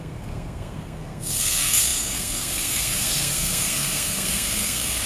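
A short click just after the start, then a steady hiss that starts abruptly about a second in and keeps going, mostly high in pitch.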